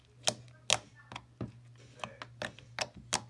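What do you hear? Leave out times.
Fingers poking and pressing into a thick, two-year-old slime, making a dozen or so sharp wet pops and clicks at irregular spacing. A steady low hum runs underneath.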